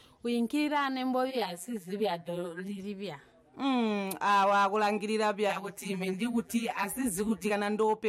On Zubo fishing rig, Binga harbour, Zimbabwe - Bbindawuko Banakazi audio self-empowerment
the fishing women swop the mic and continue recording...
“Zubo Trust brings women together for self-empowerment”.